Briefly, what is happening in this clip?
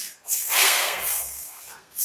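Wide paint brush swishing across a wall in repeated strokes, spreading thick primer.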